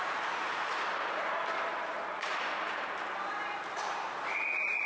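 Ice hockey rink sound: a steady haze of crowd voices, one sharp crack about two and a half seconds in, then a steady high referee's whistle starting near the end, the signal that play is stopped.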